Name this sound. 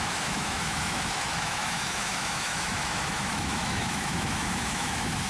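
bicycle peloton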